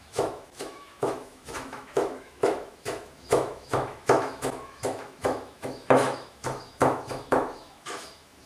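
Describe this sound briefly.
Kitchen knife finely chopping tomatoes on a cutting board.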